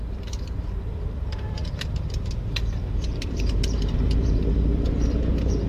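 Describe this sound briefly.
Light clicks and metallic clinks of a camp chair's shock-corded aluminium frame poles being pulled apart and folded by hand, over a steady low rumble.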